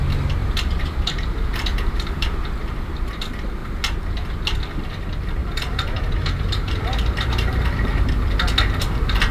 entree tennisvereniging
vlaggen bij de ingang van de tennisvereniging
flags at the entance of the tennis courts, traffic